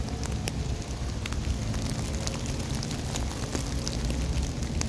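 Steady rain, with scattered sharp ticks of single drops hitting close by over a low, even rumble.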